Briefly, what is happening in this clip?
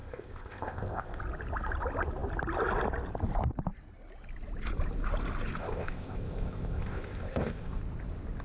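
Canal water sloshing and splashing as someone wades and pushes a floating plastic basin of garbage, with three sharp knocks spread through it.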